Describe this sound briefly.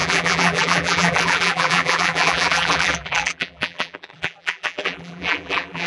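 Hand saw cutting into a square wooden post in fast, steady back-and-forth strokes.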